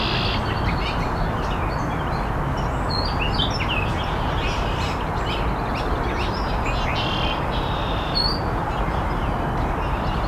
Vermont Pl, Brooklyn, NY, USA - Ridgewood Reservoir Soundscape
Ridgewood Reservoir soundscape.
Zoom H6
United States